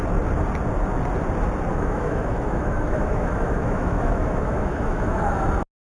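Steady, loud low rumbling noise of a handheld camera being carried and swung about, over the general hubbub of an airport terminal; it cuts off suddenly near the end.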